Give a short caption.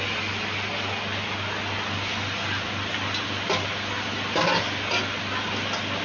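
Beef ribs sizzling on a hot cast-iron grill pan: a steady frying hiss over a low hum.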